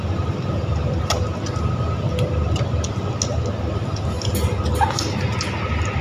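Newborn boxer puppies suckling: scattered small wet clicks and smacks over a steady low hum.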